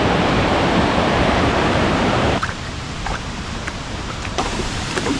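A rushing stream cascading over rocks, loud and close, which cuts off suddenly about two and a half seconds in. After that comes quieter flowing water with a few sharp knocks of footsteps on wooden boardwalk planks.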